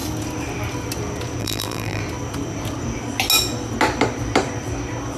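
A metal fork clinks against a ceramic bowl of breadcrumbs. There are a few faint ticks early on, then four sharp clinks from about three and a half to four and a half seconds in, and the first clink is the loudest.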